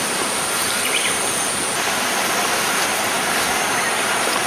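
Steady, even outdoor background hiss with a faint high steady tone above it; no single sound stands out.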